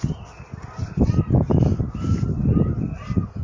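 Feet stepping and scuffing over rock and grass on a steep path, with irregular low thumps that are loudest in the middle. Short bird calls sound now and then in the background.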